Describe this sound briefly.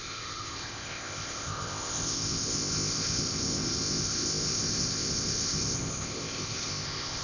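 Hollymatic 180-A mixer grinder running steadily in mix-grind mode, its 10 hp electric motor driving both the mixing paddles and the grinding auger with the clutch engaged.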